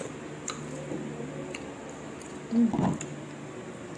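Light clicks of a balot's eggshell being picked and peeled off with the fingers, with one short louder low sound about three seconds in.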